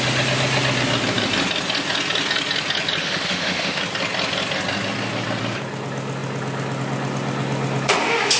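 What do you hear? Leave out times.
Hot-rod Ford Model A coupe's flathead V8 running and pulling away.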